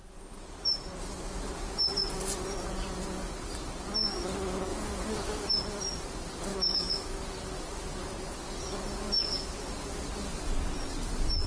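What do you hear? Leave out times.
Buzzing insect drone, wavering around one low pitch, with short high chirps at irregular moments.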